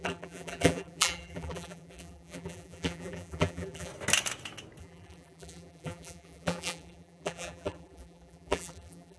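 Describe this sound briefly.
Steel screwdriver tip scraping and tapping against the stainless-steel cover of an electric boiler's heating-element housing while the cover is worked loose: irregular metallic clicks, taps and short scrapes.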